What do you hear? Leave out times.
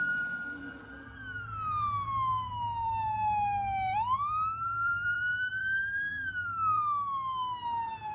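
Fire department vehicle's siren on a slow wail.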